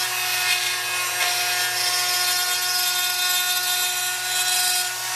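Handheld rotary tool running steadily, its grinding-stone bit abrading a hole through a ceramic pedestal: a constant motor whine over a gritty grinding hiss.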